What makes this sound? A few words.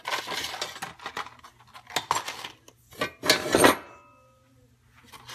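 air wrench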